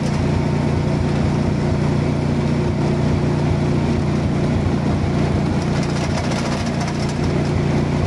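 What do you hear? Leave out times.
A machine running steadily with an even drone.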